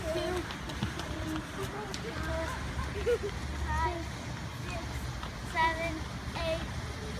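Children's voices, indistinct calls and chatter at a distance, with one higher squeal-like call about five and a half seconds in, over a steady low rumble.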